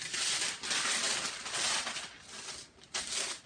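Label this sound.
paper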